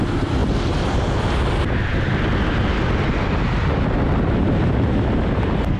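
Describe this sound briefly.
Loud wind buffeting on the microphone of a camera riding along on a moving road bike, a dense low rumble.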